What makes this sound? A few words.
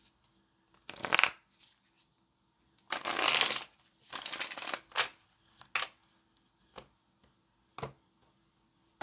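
playing cards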